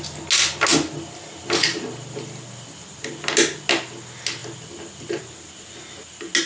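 Screwdriver turning a small screw in the plastic top of a Sony SRS-XB10 Bluetooth speaker, giving a string of sharp, irregular clicks and ticks.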